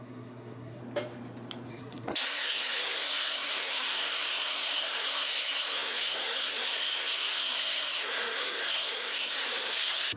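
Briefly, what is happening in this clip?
A motor-driven wheel runs steadily with a brass piece held against it: a steady hum under a loud hiss, polishing or scouring the bent brass bowtie.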